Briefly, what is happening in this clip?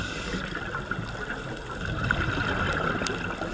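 A scuba diver breathing through a regulator, heard underwater.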